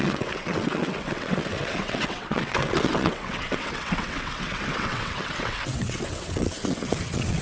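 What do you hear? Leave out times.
Steady crunching and scraping of travel over crusty snow, dense with small crackles, with wind rumbling on the microphone.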